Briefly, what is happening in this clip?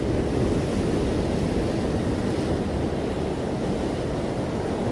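Sea waves washing steadily onto a rocky shore, with wind rumbling on the microphone.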